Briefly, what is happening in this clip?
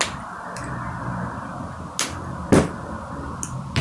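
K'nex plastic pieces being handled and snapped together: many irregular sharp plastic clicks over a soft rustling.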